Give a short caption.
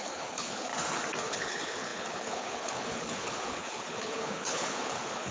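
Indoor sports hall sound: voices of people talking in the badminton hall.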